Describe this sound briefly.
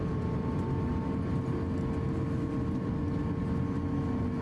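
Cabin noise of an Airbus A350-900 taxiing: its Rolls-Royce Trent XWB engines running at low taxi thrust, a steady low rumble with a few held whining tones.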